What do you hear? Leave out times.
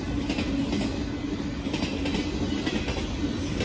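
Union Pacific freight cars rolling past close by: a steady rumble of steel wheels on rail with repeated clicks as they cross the rail joints.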